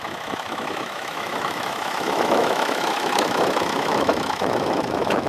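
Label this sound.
tractor engine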